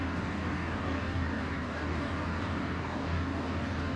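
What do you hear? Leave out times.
Cat D6H Series II crawler dozer's diesel engine running steadily under load as the blade cuts and pushes dirt, heard from the operator's seat.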